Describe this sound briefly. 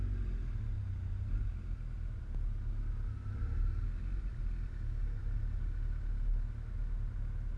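Kawasaki ZX-14 sport bike's inline-four engine idling steadily, a low even rumble.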